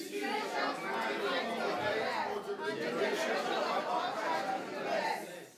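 A congregation reading a Bible verse aloud in unison, many voices speaking together and blurring into one another. It dies away just before the end.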